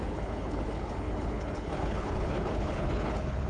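Steady rumbling noise on a railway station platform, much of it wind buffeting the microphone, over the low hum of trains standing at the platforms.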